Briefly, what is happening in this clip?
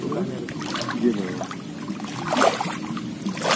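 Legs wading through shallow, muddy ditch water, sloshing and splashing in several short bursts.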